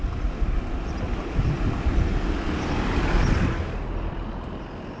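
A car passing close by, its tyre and engine noise swelling to a peak about three and a half seconds in and then fading away. Under it runs a steady low rumble of wind on the microphone of a camera riding along on a bicycle.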